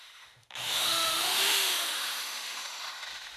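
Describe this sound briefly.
Corded electric drill boring pocket holes through a Kreg pocket-hole jig into pine, with a stepped pocket-hole bit.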